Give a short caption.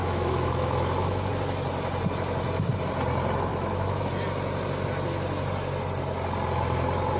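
Diesel engines of a JCB 3DX backhoe loader and a John Deere tractor running steadily with a low hum.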